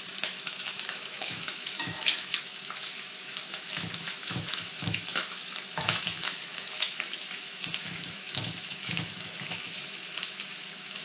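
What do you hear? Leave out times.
Bacon sizzling and popping in a non-stick frying pan on a portable camping stove. Metal tongs click and scrape against the pan now and then as the rashers are turned.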